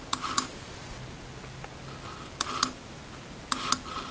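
Computer mouse buttons clicking faintly: three pairs of quick clicks, spaced over a few seconds.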